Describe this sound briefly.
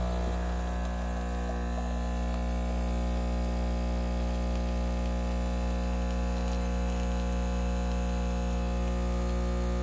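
Espresso machine's pump humming steadily while pulling a shot.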